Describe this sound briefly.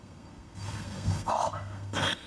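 A person breathing hard and gasping in fright.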